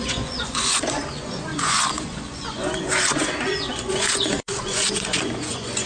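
Kitchen knife cutting through green bell pepper onto a wooden chopping board, a handful of sharp strokes roughly a second apart. Birds and chickens call in the background.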